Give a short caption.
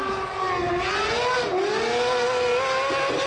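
Hillclimb rally cars run flat out one after another, each engine revving up and dropping back through rapid gear changes.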